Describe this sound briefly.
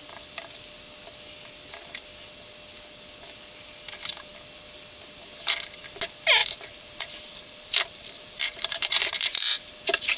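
Hand-stitching a thick 3 mm cowhide leather holster.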